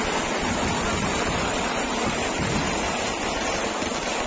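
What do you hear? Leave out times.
Kerala temple vedikettu fireworks barrage: aerial shells and crackers bursting in dense, unbroken succession, so that the bangs and crackling run together into one steady, loud din.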